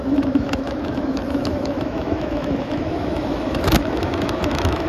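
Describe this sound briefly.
Steady rumble of a bicycle ride: wind on the microphone and tyres rolling on pavement.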